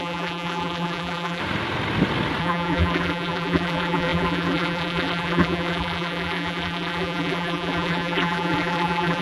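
Volvo FH16 heavy-haul tractor unit's diesel engine running as the truck rolls slowly past, a steady engine and road noise with a few brief knocks.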